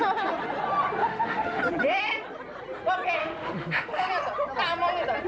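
Several people talking at once, a babble of overlapping voices from performers and crowd, with a brief lull about one and a half seconds in.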